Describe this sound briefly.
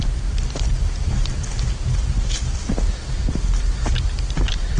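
Footsteps on a forest trail: irregular, scattered crunches of leaf litter and twigs underfoot, over a steady low rumble on the microphone.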